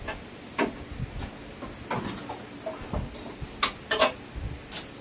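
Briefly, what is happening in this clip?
Irregular metal clanks and clinks from tools and parts being handled against a bare steel car body, some ringing briefly.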